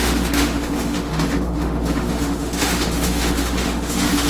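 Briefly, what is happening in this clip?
Tissue paper and plastic packaging rustling and crinkling as they are handled and unwrapped, with a few small knocks.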